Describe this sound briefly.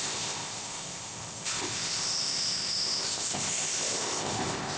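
Compressed air hissing from the pneumatic parts of a semi-automatic toilet paper roll bagging machine, in a run of long hisses.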